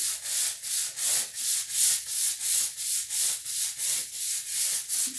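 Stiff scrub brush scrubbing wet ceramic floor tiles back and forth, about three strokes a second, each stroke a scratchy swish, working oxalic acid into crusted grime.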